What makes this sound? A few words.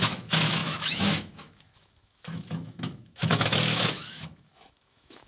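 cordless drill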